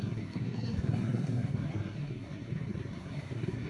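Motorcycle engine running while riding, heard from the pillion seat: a steady low rumble.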